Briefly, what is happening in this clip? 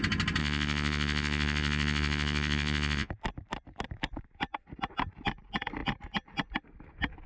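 Small wooden boat underway.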